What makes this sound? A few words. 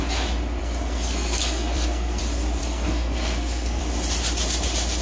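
hum and rustling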